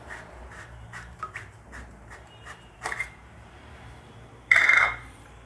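Hands handling the plastic body of an instant electric water heater tap: a run of light, evenly spaced scraping clicks, a short rasp about two and a half seconds in, and a louder half-second rush about four and a half seconds in.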